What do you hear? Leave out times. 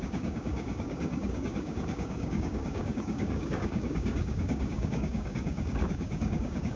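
Steam-hauled passenger train behind LMS Black 5 locomotive 44806 running along the line, heard from aboard: a steady rumble and clatter of the carriage wheels on the rails.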